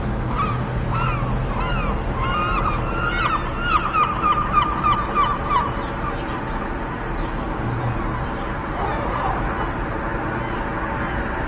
Soundscapes > Nature
Street. Morning. Birds. Cars. Ambient
Morning, Birds, Street, Cars, Ambient